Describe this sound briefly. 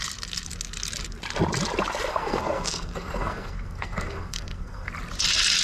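Water sloshing and splashing in a metal pan as a pile of freshly caught river snails is stirred and rinsed by hand, in a few separate bursts.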